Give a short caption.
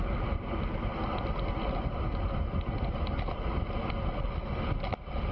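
Steady wind rushing over the microphone of a handlebar-mounted camera on a road bike riding at speed, with a few brief dips.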